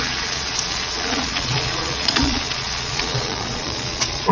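Hot oil sizzling steadily around deep-frying paneer balls, with a few light clicks of a metal slotted spoon. A brief, louder sound comes near the end.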